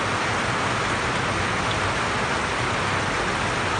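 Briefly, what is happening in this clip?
Steady rain falling on a roof and on tree and banana leaves, heard from under the roof.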